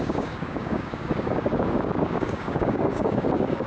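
Wind buffeting the microphone: a steady low rushing rumble that flutters in strength.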